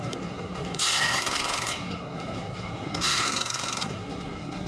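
Old belt-driven machine tool cutting metal, with a loud, high, ringing cutting noise about a second long that comes twice, roughly two seconds apart, over a steady clatter of line-shaft machinery.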